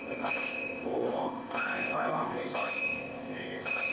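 A camera shutter firing about once a second, four shots in all, each followed by a short high beep, with faint voices between the shots.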